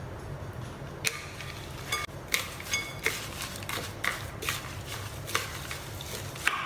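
Plastic spatula stirring rolled oats, sliced almonds and seeds in a glass mixing bowl: irregular scrapes and clicks against the glass, starting about a second in, over a low steady hum.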